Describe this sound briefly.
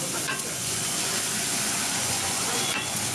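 Eggs frying on a hot iron tawa with a steady sizzle.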